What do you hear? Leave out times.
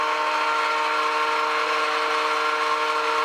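Jointer running with a steady motor whine while oak boards are fed across its cutterhead.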